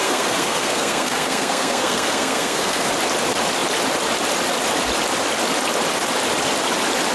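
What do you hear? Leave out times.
Small rocky stream rushing over boulders in a shallow riffle: a steady, even wash of running water.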